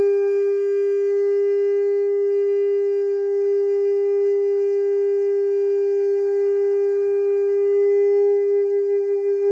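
Conch shell trumpet blown in one long, steady note, held without a break for about ten seconds and swelling slightly near the end.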